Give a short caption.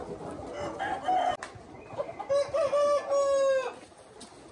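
Flock of young Minh Du chickens clucking.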